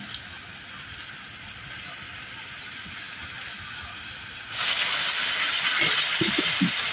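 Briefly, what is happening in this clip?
Mutton and bottle gourd frying in a kadai, sizzling loudly and cutting in and out abruptly.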